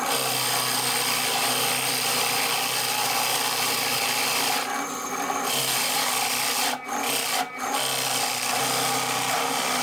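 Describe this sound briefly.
Drill press running with a large Forstner bit boring a wide, flat-bottomed hole into a glued-up panel of striped wood, the wood being shaved away into chips.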